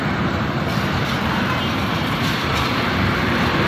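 Busy highway traffic passing close by: a large truck and other vehicles going past, with a loud, steady rumble of engines and tyres.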